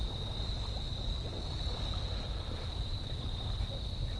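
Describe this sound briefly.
Spinning reel being cranked to retrieve a cast lure, faint under a steady low rumble and a thin steady high-pitched tone.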